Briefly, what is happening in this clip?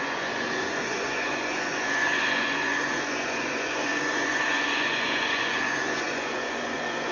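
1964 Hoover Convertible Model 33 upright vacuum cleaner running on carpet.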